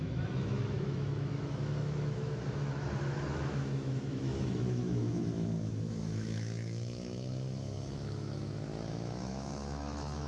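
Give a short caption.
Small 50–90cc shifter quads racing around a dirt oval. Their engines rev up and down in repeated rising and falling sweeps as they accelerate out of the turns and back off into them.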